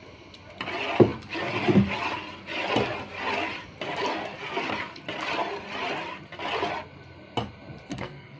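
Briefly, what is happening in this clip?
A metal spoon stirring and scraping thick, mushy khichda (mashed lentils with meat) in an aluminium pot.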